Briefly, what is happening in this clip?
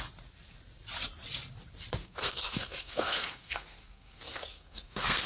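Dry forest-floor litter (leaves, needles, twigs, moss) rustling and crunching in irregular short crackles, with brief pauses between them.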